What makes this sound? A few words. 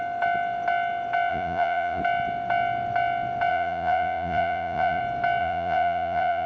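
crossing alarm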